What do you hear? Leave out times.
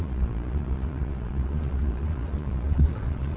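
Steady low outdoor background rumble.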